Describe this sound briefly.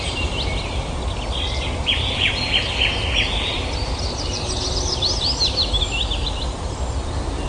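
Songbirds singing, several at once, in repeated bursts of quick trills and chirps, over a steady low background noise.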